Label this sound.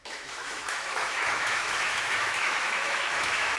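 applause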